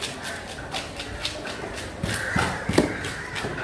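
Heavy fish knife chopping through tuna into a wooden block: two sharp chops about half a second apart, around two and a half to three seconds in, with fainter knocks and clicks in between.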